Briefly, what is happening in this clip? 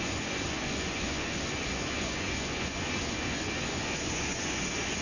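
Sheet-fed offset printing press running at production speed: a loud, steady mechanical rumble and clatter with a constant high whine.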